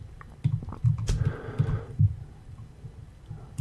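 A few faint, scattered clicks and taps from a computer mouse and keyboard, the sharpest about two seconds in.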